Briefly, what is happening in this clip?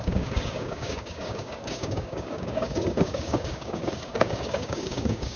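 Latex balloons being handled and fixed into a balloon garland: rubbing and rustling, with irregular light knocks as the balloons bump together and against the wooden floor.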